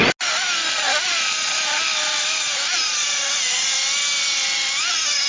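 Titan battery-powered electric chainsaw cutting through a log, its motor whine sagging and recovering as the chain bites, with a break just after the start. The chain is blunt and cuts slowly.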